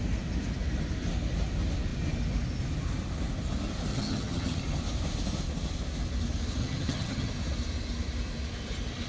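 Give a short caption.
Tank cars and covered hoppers of a Union Pacific freight train rolling past at trackside: a steady heavy rumble of steel wheels on rail, with a few sharp clanks.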